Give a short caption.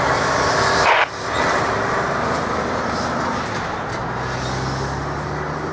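Freight train rolling past with steady wheel and rail noise.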